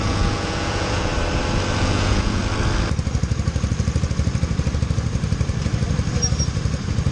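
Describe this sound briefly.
Motorcycle engine running while riding, with its pitch rising and falling as the bike speeds up and changes gear.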